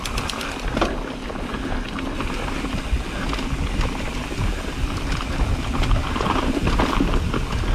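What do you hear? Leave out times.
Mountain bike rolling fast down a smooth dirt singletrack, with wind rushing over the microphone, tyre noise, and a few sharp clicks from the bike and trail.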